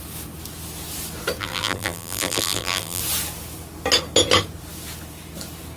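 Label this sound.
lathe tool rest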